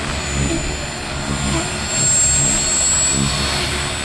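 Turbine whine from the sound module of a scale Lama RC helicopter, high and steady over the noise of its spinning rotor. The whine swells briefly about halfway through.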